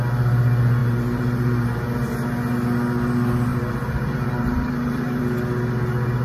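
A package of honeybees humming, with thousands of bees clustered on the screened box and flying around it: a steady, low, many-toned drone that wavers slightly.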